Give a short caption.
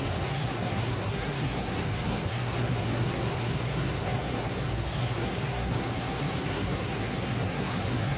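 Steady, even rushing noise of processing machinery and running water on a fishing vessel's fish-processing deck.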